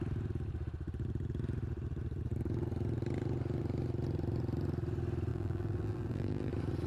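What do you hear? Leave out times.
Honda CRF110 pit bike's small single-cylinder four-stroke engine running at low, steady throttle while riding through a muddy puddle.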